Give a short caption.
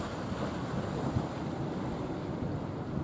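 Rough surf: waves breaking and foaming water rushing in a steady noise, with wind buffeting the microphone.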